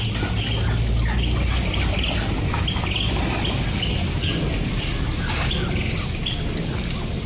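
Small birds chirping in short repeated calls, about two a second, over a steady high hiss. Light splashing from catfish thrashing at the pond's surface, stunned by an electrofishing current.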